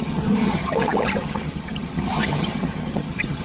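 Water lapping and small splashes around a float tube, with scattered light clicks. Low wind rumble on the microphone comes back strongly near the end.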